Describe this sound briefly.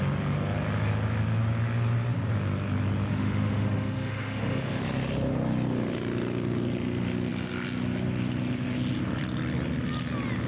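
Classic motorcycle engines running at speed around the circuit: a steady engine drone whose pitch shifts slightly as the bikes go by.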